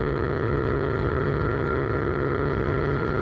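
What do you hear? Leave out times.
Modified Yamaha LC motorcycle's single-cylinder engine running at held-open throttle.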